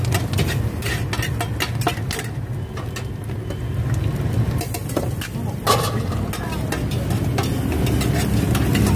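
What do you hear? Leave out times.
Metal spatulas scraping, chopping and clinking against a flat iron griddle while rice-flour cake cubes and eggs sizzle in hot oil. Frequent sharp clicks of steel on iron.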